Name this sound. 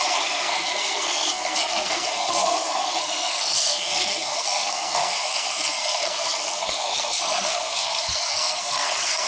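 vacuum cleaner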